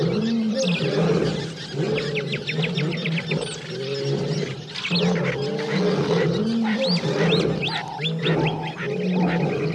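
Recorded roars of unfamiliar lions from a territorial playback: repeated deep grunting calls, several lions overlapping. Small birds trill high above them a few times.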